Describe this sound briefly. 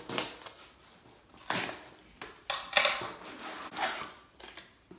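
Cardboard shipping box being opened by hand.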